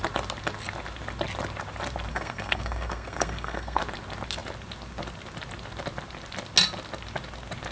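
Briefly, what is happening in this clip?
Pot of thick rice congee boiling, its bubbles popping in a dense, irregular crackle over a low rumble.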